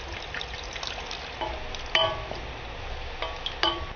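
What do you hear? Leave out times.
Beef cubes sizzling as they brown in a pot on a wood cookstove and are stirred.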